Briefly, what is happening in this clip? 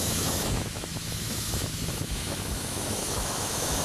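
Strong wind buffeting the microphone in a steady rumbling roar.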